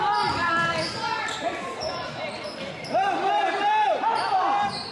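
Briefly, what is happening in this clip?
A basketball being dribbled on a hardwood gym floor, with voices calling out and echoing around the gym.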